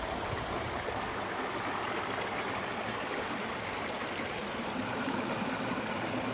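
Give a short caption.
Shallow rocky stream running, a steady, even rush of water.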